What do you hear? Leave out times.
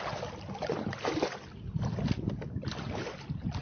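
Water sloshing and splashing around a fishing kayak in irregular bursts as a hooked catfish is fought close alongside, over a steady low hum.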